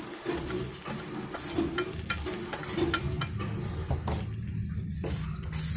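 Wooden spatula stirring and scraping spices frying in a little oil in a black kadai, with irregular small clicks and scrapes and a light sizzle.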